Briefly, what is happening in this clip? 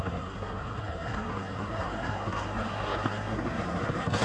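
Case 851EX backhoe loader's diesel engine running under load as it pushes snow with its front bucket, its pitch stepping up and down with the throttle.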